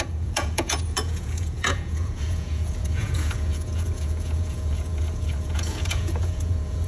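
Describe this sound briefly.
Irregular metallic clicks and clinks of wrenches on the high-pressure fuel line fittings of a Detroit Diesel DD-series engine as the lines are loosened.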